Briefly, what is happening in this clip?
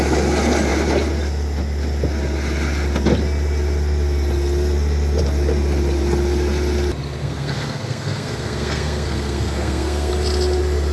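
Bobcat compact track loader's diesel engine running steadily with a hydraulic whine as the bucket pushes crusher run gravel, with several bursts of gravel scraping under the bucket.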